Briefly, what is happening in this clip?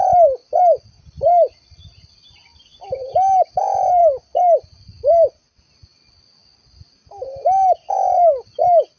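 Spotted dove (tekukur) cooing.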